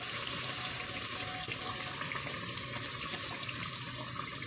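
Chicken gravy simmering and sizzling in oil in a cooking pot: a steady hiss with tiny scattered crackles.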